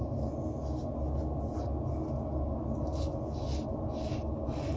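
Stainless steel Timeless safety razor with a Feather blade scraping through lathered stubble in short strokes, about one to two a second, over a steady low background hum.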